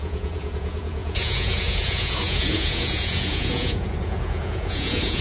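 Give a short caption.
A steady low machine hum.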